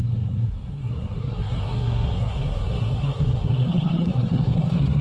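KTM 790 Adventure R's parallel-twin engine running under way on the road, its note growing steadily louder, with a rushing hiss of wind over it.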